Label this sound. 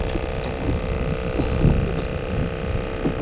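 wind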